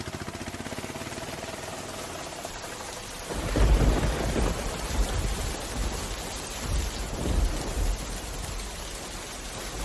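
Steady rain, with a long rolling rumble of thunder from about three and a half seconds in that dies away over the next five seconds or so.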